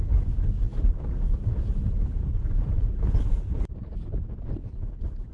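Toyota Tacoma driving slowly over a rough dirt 4x4 trail: a steady low rumble of engine, tyres and cab, heard from behind the windshield. About three and a half seconds in it cuts off abruptly to a quieter background with scattered light clicks.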